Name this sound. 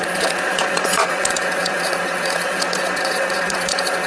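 heat sink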